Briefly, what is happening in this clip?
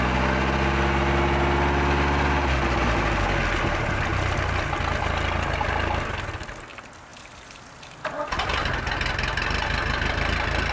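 MerCruiser sterndrive boat engine running on a flush hose, with water splashing out of the drive, on a test run after its lower exhaust bellows were replaced.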